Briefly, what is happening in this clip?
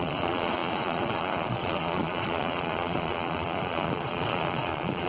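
Fast-flowing floodwater rushing down a flooded street, a loud, steady wash of water noise.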